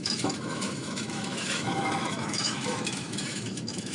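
Iron trolley laden with a bowl of molten glass being pushed across the floor, its metal rattling with a few sharp clinks over a steady noisy background.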